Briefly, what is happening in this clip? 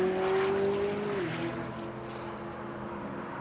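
Sports cars accelerating hard out of a corner on a race circuit, engine pitch climbing through the gears.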